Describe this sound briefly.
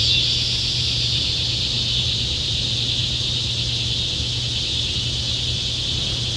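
Scissor-grinder cicadas (Neotibicen pruinosus) and swamp cicadas (Neotibicen tibicen) calling in chorus as a steady high buzz.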